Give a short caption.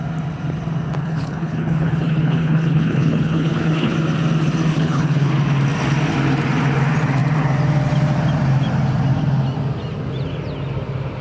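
Motor vehicles passing on the nearby road.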